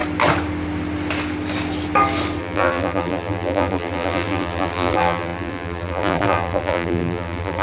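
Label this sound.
dog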